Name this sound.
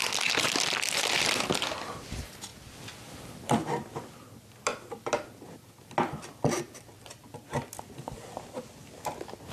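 plastic bag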